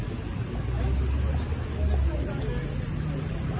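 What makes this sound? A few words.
vehicle engine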